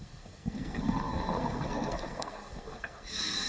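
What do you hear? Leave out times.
Scuba diver breathing through a demand regulator underwater: hissing inhalations through the regulator alternate with rumbling bursts of exhaled bubbles, about four slow, even breaths.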